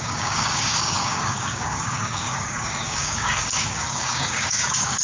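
Insects drone in one steady, high-pitched tone, with a few faint clicks and rustles in the last couple of seconds.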